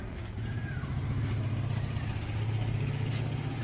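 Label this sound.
motorcycle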